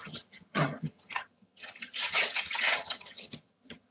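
Hockey card pack wrappers crinkling and tearing as packs are ripped open, in several short bursts, the longest from about two seconds in.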